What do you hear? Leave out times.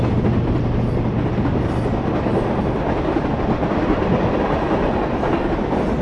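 Union Pacific freight train passing at close range.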